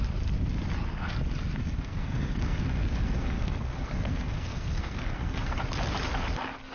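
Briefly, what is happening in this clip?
Wind buffeting an action camera's microphone and a mountain bike rattling over a dry dirt singletrack.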